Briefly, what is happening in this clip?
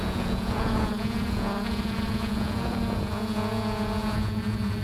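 DJI F450 Flamewheel quadcopter's brushless motors and propellers whining steadily in flight, picked up by a camera mounted on the quadcopter.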